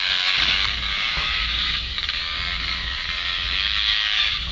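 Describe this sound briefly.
Snowbike's dirt-bike engine running and revving at a distance, its pitch rising and falling with the throttle.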